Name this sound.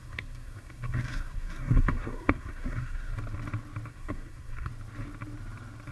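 ATV engine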